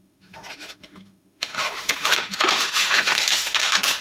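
A paper heart being crumpled in the hands. After faint rustles, a dense crackling starts about one and a half seconds in and keeps going.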